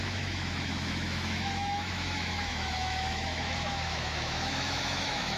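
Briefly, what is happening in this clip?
Heavy truck's engine carrying a cable-tool drilling rig, running steadily under load as the truck drives through soft desert sand.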